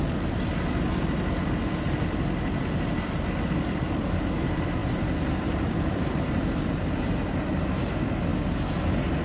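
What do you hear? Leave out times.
Truck engine running steadily as the truck drives along a rough dirt track, heard from on top of the cab.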